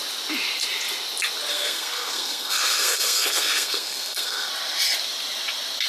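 Close eating sounds from a meal of rice and greens: a few short, sharp smacks and clicks, with a longer noisy stretch about three seconds in.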